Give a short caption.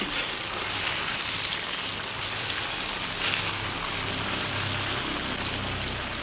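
Tofu slices frying in hot oil in a cast-iron wok, a steady sizzle, being fried golden on both sides.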